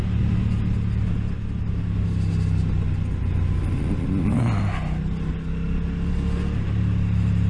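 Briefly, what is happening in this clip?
Motorcycle engine running under way on the road, its pitch rising and falling several times as the throttle and revs change.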